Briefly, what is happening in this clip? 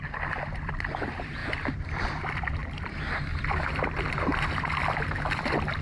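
Shallow salt water sloshing and splashing around a wading angler's legs.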